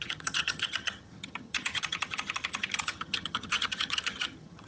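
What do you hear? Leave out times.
Keys of a 60% mechanical keyboard with Outemu Brown switches being pressed: quick runs of rapid keystrokes broken by slower single presses.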